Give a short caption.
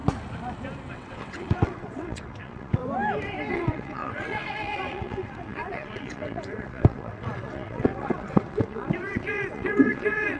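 Players shouting and calling to each other across a field, the voices not close, with scattered sharp thuds in between.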